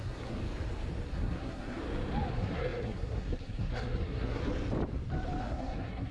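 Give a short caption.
Wind buffeting a handlebar-mounted camera's microphone as a downhill mountain bike rides fast down a packed dirt trail, with tyre roar and the bike rattling and knocking over bumps.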